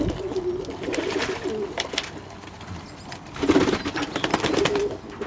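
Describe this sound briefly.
Fantail pigeons cooing over and over in long overlapping spells, with scattered sharp flaps and splashes as they crowd into a water bowl to bathe.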